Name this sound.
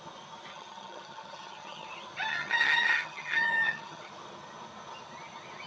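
rooster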